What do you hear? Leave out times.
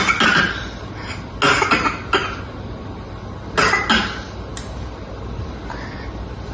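Toddlers making pretend coughing noises, copying each other.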